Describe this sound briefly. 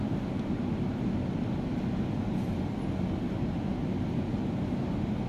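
A steady low rumble, even in level, with a few faint small clicks on top.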